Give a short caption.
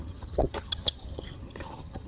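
Ice being bitten and crunched close to the microphone in irregular, sharp crunches, with a metal spoon knocking against a glass mug now and then.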